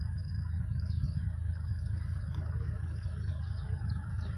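Small birds chirping, a run of short falling chirps, over a steady low rumble. A single sharp click comes near the end.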